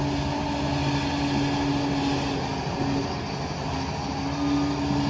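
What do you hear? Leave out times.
Liebherr 746 crawler dozer's diesel engine running steadily while the machine works soil.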